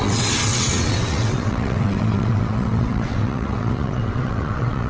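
Sydney Trains Waratah double-deck electric train running past and pulling away: a steady low hum with wheel and rail noise, and a short burst of hiss about half a second in.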